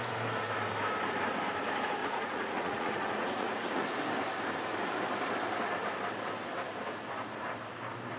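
Tatra tram set running past close by, steel wheels rolling on the street rails with a faint high whine, the sound easing off in the last few seconds as it moves away.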